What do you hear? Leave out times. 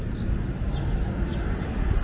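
A motor vehicle going by.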